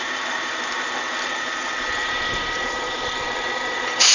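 Bridgeport milling machine's spindle running steadily with a number 9 drill bit, used to drill out a broken 6 mm screw in a steel exhaust pipe, the bit backed out of the hole. About four seconds in, a loud hiss cuts in for about half a second.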